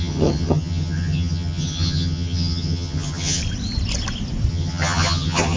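Inflatable rowboat being rowed: oars dipping and splashing, with a few sharp knocks of the oars in their locks, over a steady low rumble.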